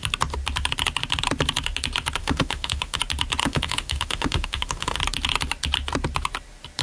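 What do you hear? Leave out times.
Continuous fast typing on a Dreadnought custom mechanical keyboard fitted with lubed Everglide Aqua King linear switches: a dense patter of keystrokes.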